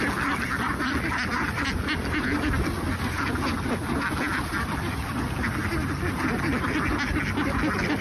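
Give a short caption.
Large flock of domestic ducks quacking all at once: a dense, steady mass of many overlapping calls.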